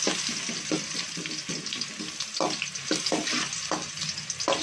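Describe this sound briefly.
Ginger strips sizzling in hot oil in a stainless steel wok while a metal utensil stirs them, scraping and tapping against the pan.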